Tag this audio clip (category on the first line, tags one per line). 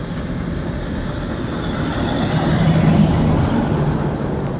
Sound effects > Vehicles
automobile
vehicle